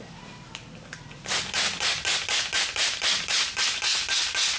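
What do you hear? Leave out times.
Massage percussion.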